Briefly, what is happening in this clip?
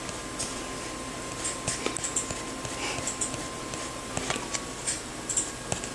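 Small, light, irregular ticks of a kitten's paws and claws on a wooden floor as it walks slowly, over a steady hiss and a thin constant tone.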